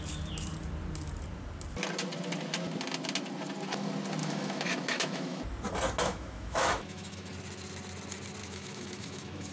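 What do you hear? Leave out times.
Small metallic clicks, rattles and knocks from handling the drill's aluminium switch housing and its contact block.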